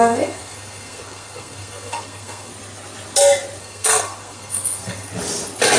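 Stainless-steel cookware clinking as a small saucepan is handled and set down on the kitchen counter: three sharp metallic knocks in the second half, the last the loudest, the first with a short ring.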